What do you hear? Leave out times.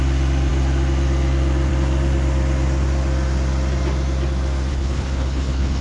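John Deere compact tractor's three-cylinder diesel engine running steadily as it pulls a box blade across the plot.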